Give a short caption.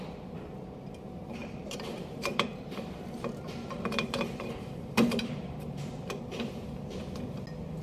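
Scattered metallic clinks and scrapes as a new brake shoe and its hardware are fitted by hand onto a Mazda 323 Familia's rear drum-brake backing plate.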